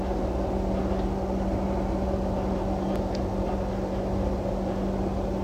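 A steady low mechanical hum with one constant tone.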